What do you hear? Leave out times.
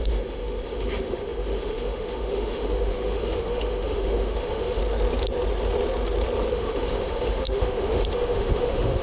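Steady rolling hum and light rattle of a wheeled ride moving along a tarmac path, with low wind rumble on the microphone and a few faint clicks.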